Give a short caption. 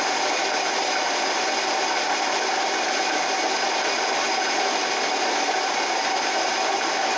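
1959 KitchenAid KD-12 dishwasher running behind its closed door: a steady pump-motor hum with water churning and spraying inside the tub.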